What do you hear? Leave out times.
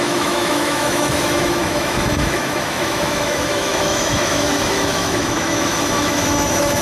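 Amusement ride running: a steady mechanical hum and rush from the ride in motion.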